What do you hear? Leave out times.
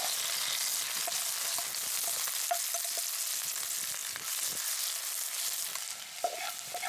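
Butter and chopped garlic sizzling in a frying pan over a small wood-burning folding stove: a steady frying hiss.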